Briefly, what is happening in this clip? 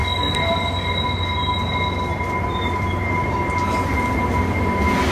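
New Mexico Rail Runner Express bi-level commuter train standing at the platform.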